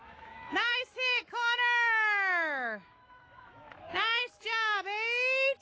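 A spectator cheering with long, high-pitched wordless whoops: one about half a second in that falls in pitch over two seconds, then another near the end.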